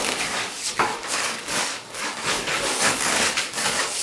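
Scuffing and rubbing of feet, clothing and a long training stick as two people move on a floor mat, with one sharper tap about a second in.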